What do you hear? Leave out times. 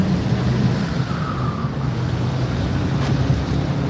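Road traffic: vehicles passing by over a steady engine hum and road noise.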